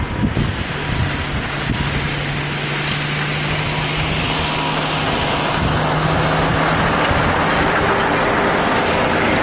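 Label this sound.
truck engine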